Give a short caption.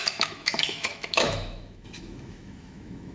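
An old wooden dagger scabbard being stripped by hand: its yellow bands and metal fittings are pulled off and its two wooden halves split apart. This comes through as several bursts of tearing and scraping, with sharp clicks and light knocks between them.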